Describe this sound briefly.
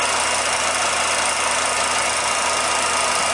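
Steady, even hiss with a few faint steady tones and no separate events: the background noise of an old 16mm optical film soundtrack.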